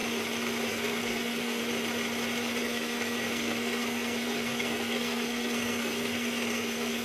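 Small personal blender running steadily at one speed, its motor giving a constant hum while it purées cooked rice and water into a smooth cream.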